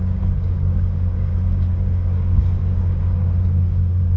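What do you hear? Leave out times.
A steady low hum.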